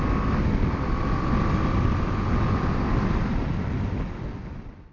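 BMW G 310 GS single-cylinder motorcycle engine and exhaust running steadily at highway cruising speed, with wind rush on the microphone; the sound fades out near the end.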